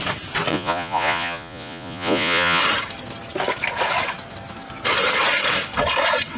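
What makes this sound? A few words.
water splashing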